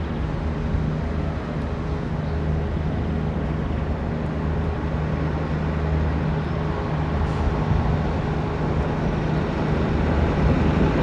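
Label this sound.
passenger train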